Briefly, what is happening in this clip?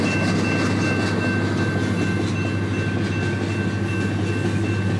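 Iron ore train rolling slowly past, its cars' wheels clicking over the rail joints, with a thin steady high whine throughout.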